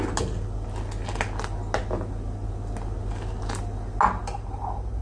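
Steel ladle knocking and scraping against a stainless steel saucepan while stirring tea, a few light clicks and one sharp clink about four seconds in.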